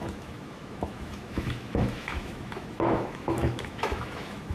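Wooden pestle pounding and mashing guacamole in a wooden mortar: a series of irregular dull knocks with a squishy edge, roughly two a second, with two louder thuds near the middle.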